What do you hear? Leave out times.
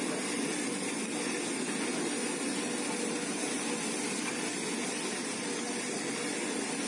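CPVC pulveriser running steadily under load, grinding CPVC plastic into fine powder, a loud, even machine noise with no change throughout.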